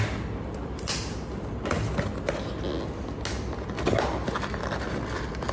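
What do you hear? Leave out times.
A small cardboard box being torn open by hand, its flaps and card giving a series of sharp clicks and short tears.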